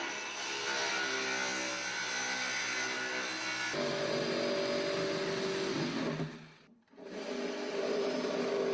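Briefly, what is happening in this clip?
Corded circular saw running and cutting through a blue BlueDuct linear diffuser adapter with a steady whine.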